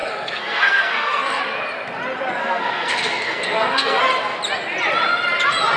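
Indoor volleyball rally: players and spectators calling and shouting over one another, with a few sharp smacks of the ball from about three seconds in.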